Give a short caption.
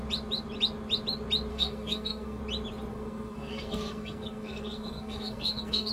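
Newly hatched chicks peeping.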